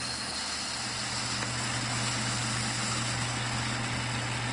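Metal lathe running a finishing pass on a cast iron bar, the tool taking a light cut of about fourteen thousandths: a steady machine hum with an even hiss over it. The low hum stops just before the end.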